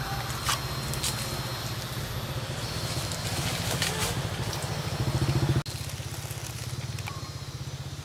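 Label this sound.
engine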